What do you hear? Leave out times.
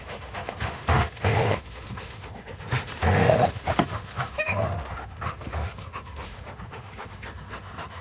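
Two Labrador retrievers play-fighting mouth to mouth, growling and panting in irregular bursts. The noise is rough play between friendly dogs, not real aggression.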